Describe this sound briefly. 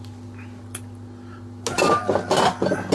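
Hard objects being handled and set down on a workbench.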